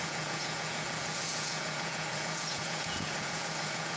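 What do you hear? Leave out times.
Steady low mechanical hum, like an engine idling, running evenly without a break.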